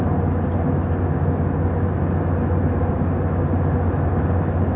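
Steady cabin noise of an Airbus A319 in flight: an even rush of airflow and engine drone, heaviest in the low range, with a faint steady hum.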